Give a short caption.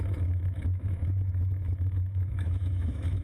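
Steady, loud low rumble of a moving bicycle picked up by a seat-post-mounted GoPro Hero 2 in its housing: wind and road vibration while riding.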